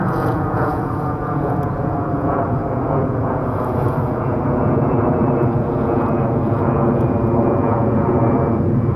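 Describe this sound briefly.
Airbus A319 twin-engine jet airliner passing overhead while climbing at about 4,500 ft.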